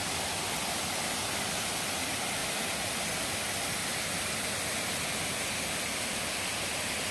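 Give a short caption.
Thoreau Falls: water rushing and cascading over granite slabs in a steady, even roar.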